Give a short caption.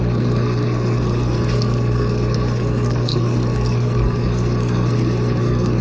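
Aquarium pump humming steadily, with faint scattered ticks and a couple of soft knocks.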